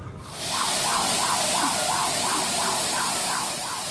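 A siren rising and falling quickly, about three sweeps a second, over a loud steady hiss that starts suddenly about half a second in.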